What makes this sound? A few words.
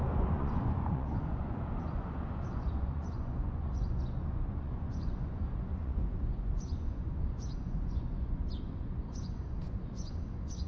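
street traffic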